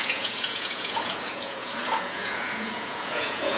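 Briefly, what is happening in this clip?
Milk poured into a hot aluminium pan of butter-fried grated bottle gourd.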